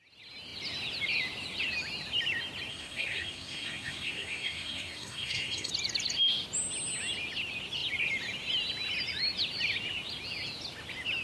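Many songbirds chirping and singing at once, a steady chorus of short high calls that fades in about half a second in. About five and a half seconds in, a fast trill, then a single high whistle.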